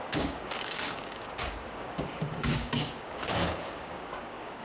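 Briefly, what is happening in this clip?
Metal camp cookware being handled: a stainless steel pot set and lid unpacked and a frying pan set on a portable stove, giving a run of separate clinks and knocks.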